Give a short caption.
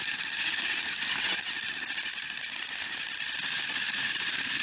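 Battery-operated TrackMaster toy train engines running, their small motors and plastic gears giving a steady rattling whir.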